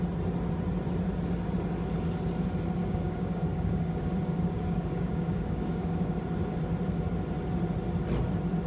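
Fire engine's diesel engine running steadily with an even, low hum, with a faint short tick near the end.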